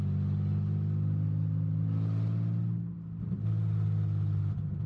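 Nissan 350Z's engine running loud and steady, heard from inside the cabin while the car is driven. About three seconds in, the engine briefly drops, then comes back to the same steady note.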